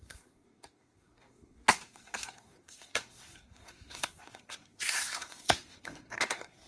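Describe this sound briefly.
A plastic DVD case being handled, opened and shut: a series of sharp clicks and snaps, with two longer stretches of rustling and scraping.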